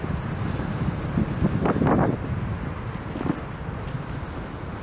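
Wind rumbling on the microphone of a bicycle-mounted action camera while riding, a steady low noise, with a brief louder burst of noise about halfway through.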